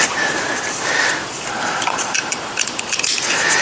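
Nylon harness webbing rustling and sliding as a red strap is pulled and tightened, with several sharp clicks from the seat-belt-style buckle clips in the second half.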